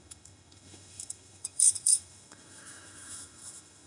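Two short, sharp clicks about a third of a second apart near the middle, with faint small ticks around them, from tweezers and small tools handling a thin plastic hose on a scale model's front fork.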